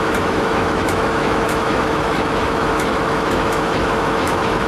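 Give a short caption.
Class 43 HST power car's diesel engine running close by.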